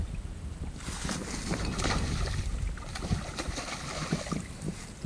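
Shallow muddy water splashing in irregular bursts as a large hooked fish thrashes and is grabbed by hand, easing off near the end.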